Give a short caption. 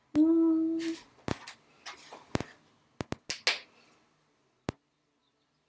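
Plastic lotion bottle being handled: several sharp clicks of its snap cap.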